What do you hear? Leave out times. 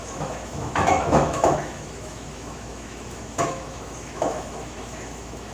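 Pots, pans and utensils clattering and knocking on a gas stove at irregular intervals.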